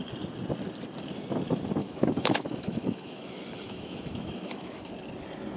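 Steady wind noise on the microphone, with a short cluster of rustles, clicks and knocks about one and a half to two and a half seconds in.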